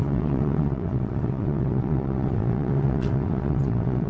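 Steady in-flight cabin drone of an Airbus A330-200 heard from an economy window seat: engine and airflow noise, deep and even. About three seconds in, a faint rustle of magazine pages being turned.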